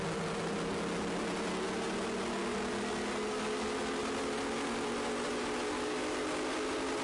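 Mock emergency-alert alarm played extremely loud and distorted: several held tones slowly rising in pitch together, like a siren winding up, under a harsh clipped hiss.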